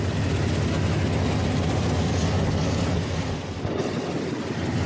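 Nissan Titan pickup's engine idling, a steady low rumble. It dips a little in level about three and a half seconds in, with a short click near four seconds.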